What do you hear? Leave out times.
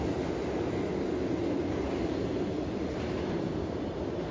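New York City subway car running on the tracks, a steady rumble heard from inside the car.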